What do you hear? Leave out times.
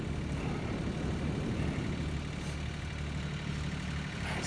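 A low, steady engine-like hum that holds constant.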